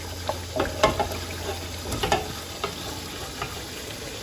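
Pot of hot, oily meat masala sizzling as par-cooked cauliflower florets are tipped in from a frying pan, with scattered light knocks and scrapes as the pan is emptied.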